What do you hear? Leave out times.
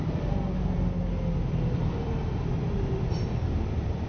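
Volvo B5TL double-decker bus heard from inside the saloon while under way.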